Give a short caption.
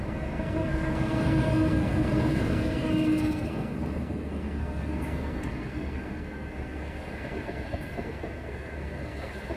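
NR class diesel-electric locomotive passing close by.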